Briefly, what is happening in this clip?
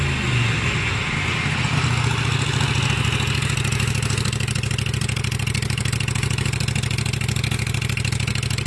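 A lawn tractor's small gasoline engine running.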